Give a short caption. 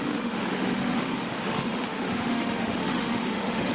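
Bamboo train (norry) running along the rails: its small engine runs steadily under the rattle and clatter of the wheels on the track.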